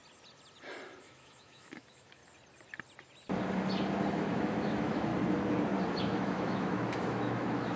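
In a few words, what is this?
traffic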